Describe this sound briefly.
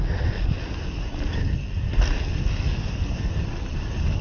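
Wind buffeting an action camera's microphone on a fast mountain-bike descent, over the rumble of tyres on a dirt trail, with scattered knocks and rattles as the bike hits bumps.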